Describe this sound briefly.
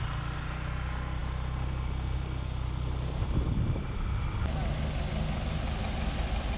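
Motorbike engine running steadily under way, with road and wind noise.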